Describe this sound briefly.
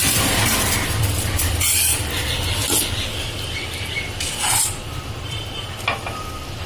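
A metal spoon scraping and knocking against a hot appe pan in a few short, loud bursts.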